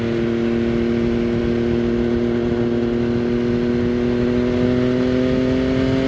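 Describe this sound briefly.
MV Agusta Dragster 800 RR's 800 cc three-cylinder engine through a Fresco Trio Corse exhaust with its dB-killer fitted, heard under way from the rider's seat.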